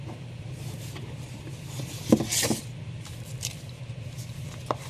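Comic books and cardboard being handled in a shipping box: paper rustling and light knocks, loudest as a double rustle about two and a half seconds in, over a steady low hum.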